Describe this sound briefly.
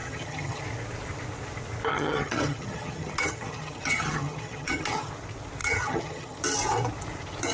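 Green peas and tomato pieces frying with a low, steady sizzle in a metal kadai.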